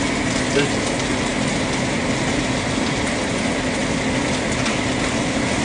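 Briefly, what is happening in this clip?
Chicken frying in a stainless steel skillet over a gas burner.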